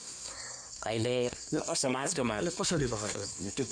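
Steady, high-pitched drone of insects in the vegetation, with a person speaking over it from about half a second in.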